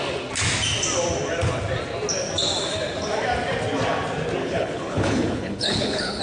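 Basketball bouncing on a hardwood gym floor, with short high sneaker squeaks and echoing chatter in a large gym.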